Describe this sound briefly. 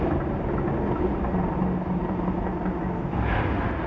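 The Mirage volcano show's gas fire effects and soundtrack.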